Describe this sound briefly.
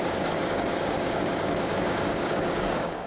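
Heavy, continuous gunfire: shots come so fast they run together into one loud rattle.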